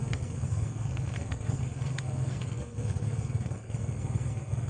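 Hands scraping and brushing loose soil, with a few small scattered clicks, over a steady low hum and a steady high hiss.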